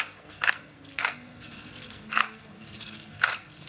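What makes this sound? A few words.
pepper grinder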